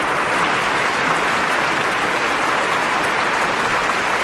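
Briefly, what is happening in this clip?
Large concert-hall audience applauding steadily, a dense even wash of clapping.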